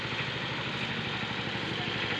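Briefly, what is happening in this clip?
Old-model belt-driven paddy threshing machine and its engine running steadily, with a fast, even beat.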